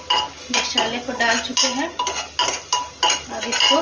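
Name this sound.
spoon stirring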